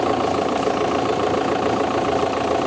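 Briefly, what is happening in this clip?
Safari game-drive vehicle's engine running steadily.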